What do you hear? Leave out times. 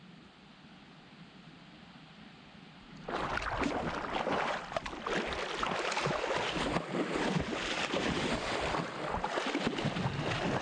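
A hooked wels catfish thrashing and splashing hard in shallow water close to the bank, fought on the rod.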